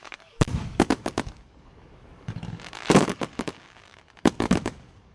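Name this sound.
fireworks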